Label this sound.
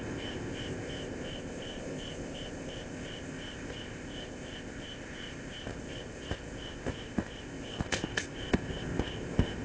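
cricket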